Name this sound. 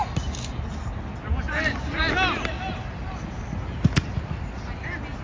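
shouting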